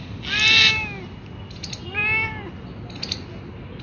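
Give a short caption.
Ginger domestic cat meowing repeatedly, short calls that rise and fall in pitch. Between the meows come short breathy hissing noises and sharp clicks.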